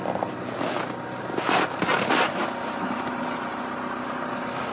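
Chevrolet Captiva 2.2-litre four-cylinder diesel idling evenly, warming up after a cold start in −18 °C frost, with no unusual noises. A few short noises come about two seconds in.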